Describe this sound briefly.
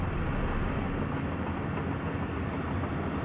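Heavy diesel earth-moving machinery running steadily under work.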